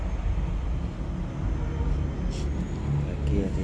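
Low, steady rumble of street traffic, with a brief sharp click about two and a half seconds in.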